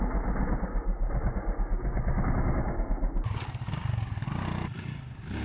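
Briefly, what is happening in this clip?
Dirt bike engine revving up and down as the rider lifts the front wheel for a slow wheelie.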